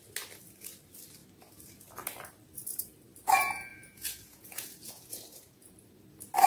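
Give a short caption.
Handfuls of raw yam cubes dropped into an empty stainless steel mixer jar: three loud clanks, each ringing briefly, with lighter taps and clicks of cubes and hands between them.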